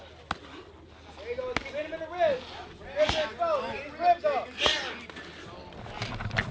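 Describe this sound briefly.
Onlookers shouting during a gloved fist fight.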